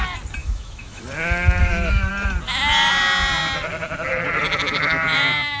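A flock of hair sheep bleating, several calls in turn, some overlapping.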